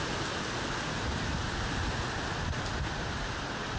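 Steady rain falling, an even hiss, with a few brief low bumps about halfway through.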